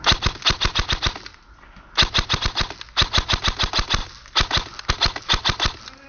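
Airsoft rifle firing four rapid bursts of sharp cracks, roughly ten shots a second, with short pauses between bursts.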